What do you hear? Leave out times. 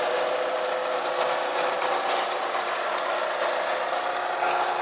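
CNC vertical milling machine cutting a vise-held workpiece with an end mill: a steady machining noise with a high hiss over a few held tones. It starts abruptly with a sharp click.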